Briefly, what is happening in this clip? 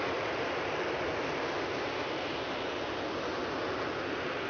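Lockheed Martin F-35B Lightning II hovering.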